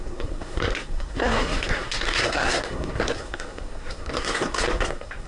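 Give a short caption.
Clear plastic bags holding plastic model-kit sprues crinkling as they are handled and lifted, in irregular bursts with short quieter gaps.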